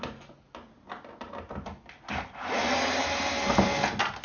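Gloved hands handling a plastic electric-shower casing: light clicks and knocks, then a loud steady hiss-like rubbing noise lasting about a second and a half, a little past halfway.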